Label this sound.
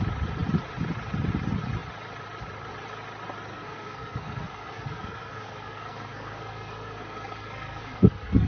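vehicle engine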